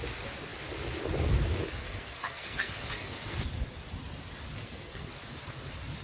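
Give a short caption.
Bird chirping.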